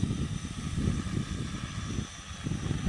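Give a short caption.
Wind buffeting the microphone in uneven gusts, over the steady high whine of a JT6L-606 agricultural sprayer drone's spinning propellers as the drone flies nearer.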